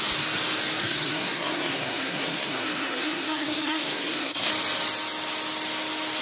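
Steady hiss of a hose spray gun rinsing a car's body with filtered pure water, with a steady low hum underneath. The hiss breaks off for an instant a little past halfway and carries straight on.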